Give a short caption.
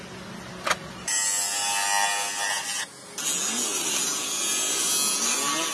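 Bench grinder running with a plastic car tail light lens pressed against its wheel.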